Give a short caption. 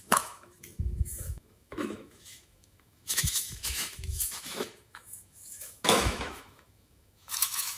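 Hands handling small plastic containers, a plastic egg capsule and a pineapple-shaped plastic jar: irregular rustling and scraping of plastic with occasional sharp clicks, in short bursts with quiet gaps between them.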